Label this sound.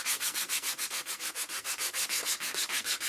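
sandpaper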